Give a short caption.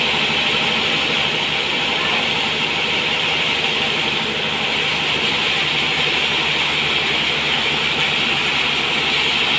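Band sawmill running steadily as it saws a large trembesi (rain tree) log, the motor and blade making a loud, even mechanical hiss.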